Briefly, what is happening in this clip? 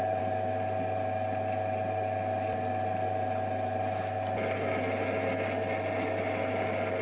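Metal-turning lathe running under power while roughing out mild steel bar: a steady motor hum with a held whine.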